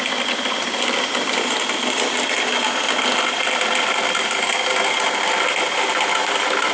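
Model ex-Lancashire and Yorkshire Railway pug, an 0-4-0 saddle tank with a DCC decoder, running along the track: its small electric motor whirs quietly under rapid, light clicks from the wheels on the rails. The running is a little uneven but not too bad.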